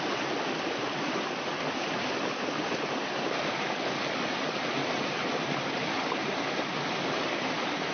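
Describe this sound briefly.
Fast stream water rushing steadily over rocks.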